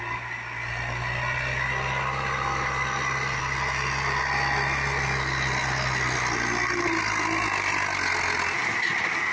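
Hindustan tractor's diesel engine running under load as it pulls a loaded sugarcane trolley past, with a steady low engine note. The note gets louder about half a second in and drops away near the end.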